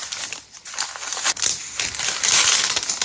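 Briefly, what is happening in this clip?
Thin deli paper prints crinkling and rustling in short, irregular bursts as a handful is shuffled and slid into a page pocket of a handmade journal.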